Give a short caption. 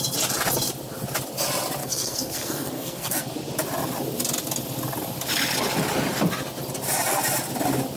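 Soft-wash solution sprayed from a wand onto a slate roof, hissing and pattering in irregular bursts over a steady low hum.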